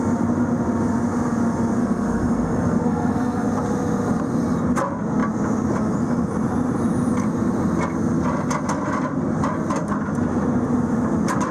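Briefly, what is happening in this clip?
The heavy diesel engine and hydraulics of the machine carrying a Rotobec grapple saw run steadily at working speed while the grapple swings and positions a log.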